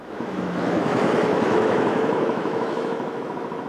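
Road traffic at the reporter's roadside position: a motor vehicle going past, its noise swelling about a second in and then slowly fading.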